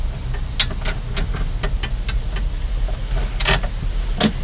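Hand ratchet wrench clicking in uneven runs, several clicks a second, as the seat-mounting bolts are turned. There are a few louder metallic clicks about a second in and near the end.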